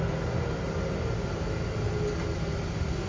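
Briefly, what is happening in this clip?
Running noise inside a freight locomotive's cab as it moves slowly.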